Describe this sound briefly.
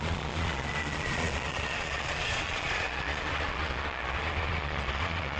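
British Airways Boeing 747-400 on landing, its four Rolls-Royce RB211 turbofans passing close by.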